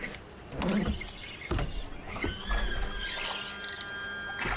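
Three sharp knocks about a second apart on a fishing boat, then a steady electric motor whine of several tones together for about two seconds.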